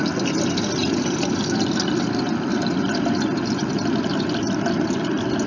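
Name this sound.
water pouring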